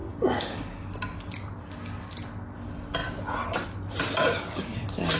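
Close-up mukbang eating sounds: wet mouth sounds and slurps of pork hock in sour broth, with light clicks of plates and dishes. Several louder slurps or clatters come past the middle.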